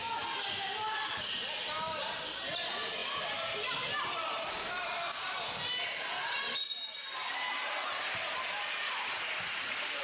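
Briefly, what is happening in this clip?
Youth basketball game in a large gym: a basketball bouncing on the hardwood floor again and again, with many players and spectators shouting and talking over one another throughout.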